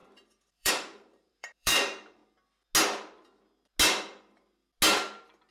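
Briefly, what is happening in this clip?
Hammer blows on a steel tool held against a sheet-steel face mask.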